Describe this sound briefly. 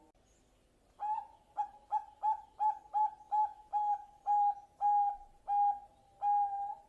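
Zebra doves (perkutut, Bangkok type) singing.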